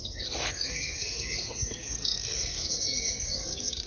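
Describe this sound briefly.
Dawn chorus: many songbirds singing at once, a dense run of overlapping high chirps and trills.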